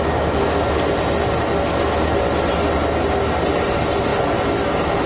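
Steady, loud engine drone with a constant low hum and several steady higher tones, heard from inside a moving vehicle.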